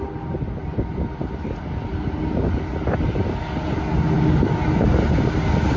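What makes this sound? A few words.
train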